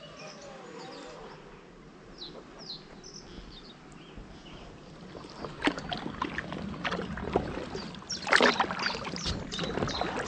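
Kayak paddle strokes in calm water: quiet at first with small birds chirping, then from about halfway through, irregular splashes, drips and light knocks of the paddle blades getting louder.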